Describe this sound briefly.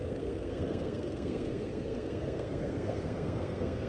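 Steady rushing of water pouring over a dam spillway.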